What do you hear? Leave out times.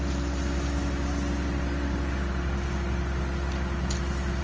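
Fire engine pump running steadily with a deep drone, mixed with the hiss of a hose stream spraying water onto the burning facade.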